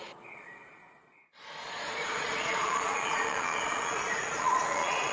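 Outdoor ambience: a steady hiss with faint insect- or bird-like chirping. It dips almost to silence a little under one and a half seconds in, then comes straight back.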